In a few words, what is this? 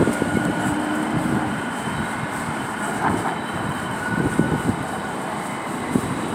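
vehicle engine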